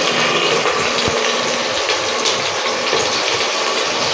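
Onions sizzling in hot oil in an open pressure cooker: a steady frying hiss with a few small crackles.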